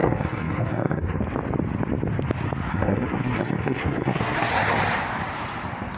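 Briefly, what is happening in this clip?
Wind buffeting the phone's microphone: a rough, uneven low rumble with hiss.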